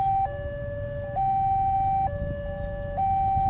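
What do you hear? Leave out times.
Railway level-crossing warning signal from the horn loudspeaker on the signal post.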